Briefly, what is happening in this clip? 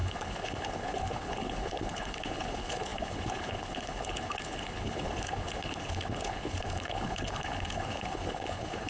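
Underwater ambience heard by a camera below the surface: a steady muffled water noise with many faint scattered clicks and crackles, a few of them sharper.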